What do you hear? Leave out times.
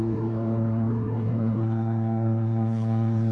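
Cruise ship MSC Opera's horn sounding one long unbroken blast, a deep steady note, a warning as the ship runs out of control into the quay.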